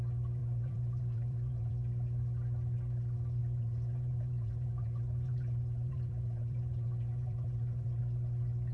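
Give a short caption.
Aquarium filter running, heard from inside the water of a 55-gallon tank: a steady low motor hum with faint water movement over it.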